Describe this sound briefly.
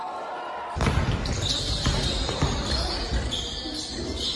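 Live basketball game sound in a reverberant gym.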